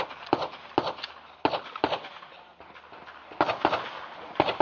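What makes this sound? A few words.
gunshots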